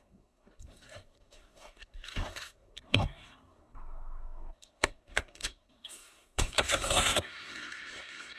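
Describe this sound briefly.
Kitchen handling sounds.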